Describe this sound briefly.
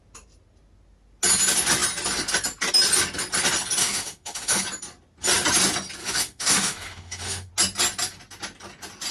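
Rapid mechanical clicking and rattling in stop-start bursts.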